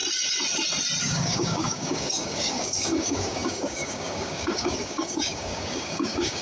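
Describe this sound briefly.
Bangladesh Railway intercity passenger coaches rolling past close by, their wheels clicking over the rail joints in a steady rhythm of short clusters over the rumble of the train.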